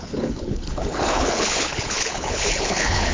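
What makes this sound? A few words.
water splashing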